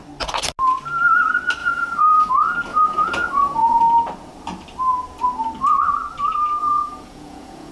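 A man whistling a tune of held notes that slide from one to the next, starting about half a second in and stopping near the end. It opens with a few light clicks and one sharp click.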